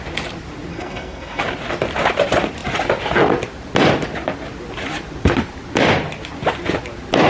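Blue latex party balloons being burst with a knife: three loud, sharp pops about a second and a half to two seconds apart in the second half, with a smaller one among them. Before them come rustling and rubbing sounds of the balloons being handled.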